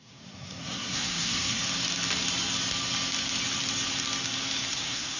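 Drum coffee roaster dropping freshly roasted beans into its cooling tray: a steady rushing rattle of beans with scattered clicks, over a steady low machine hum as the tray's stirring arms turn.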